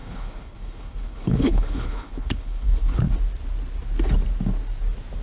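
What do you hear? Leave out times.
Irregular knocks, scrapes and clicks of flexible corrugated metal pipe and rubber hose being worked onto a diesel parking heater's ports, over a steady low hum.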